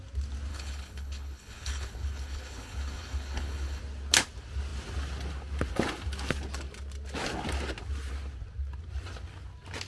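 A large banana leaf rustling and crackling as it is picked up and handled. A single sharp crack comes a little under halfway through, and a longer rustle follows about three quarters of the way in.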